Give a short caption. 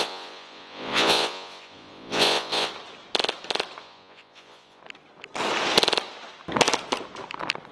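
Airsoft guns firing: several short bursts of sharp cracks.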